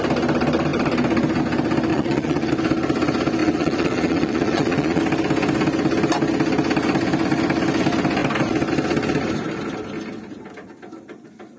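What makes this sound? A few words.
tractor engine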